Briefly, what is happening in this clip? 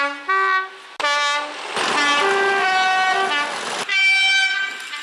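British Rail Class 37 diesel locomotives sounding their two-tone horns, one after another: a long run of short and long blasts alternating between a high and a low note, over the noise of the passing trains.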